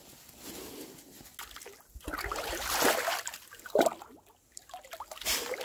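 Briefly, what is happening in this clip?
Kindling fire crackling in a small Winnerwell wood stove, with scattered clicks and knocks of split sticks being handled and pushed in through the stove door.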